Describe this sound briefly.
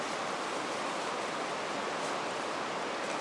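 Steady rushing of a flowing stream.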